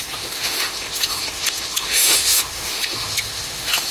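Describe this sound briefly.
Close-up eating sounds: chewing and lip-smacking on fried squid, a steady run of sharp wet clicks.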